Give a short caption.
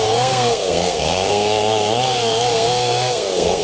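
STIHL 070 two-stroke chainsaw under load, ripping lengthwise along a coconut trunk. The engine runs loud and steady, its pitch wavering up and down as the bar is worked along the cut.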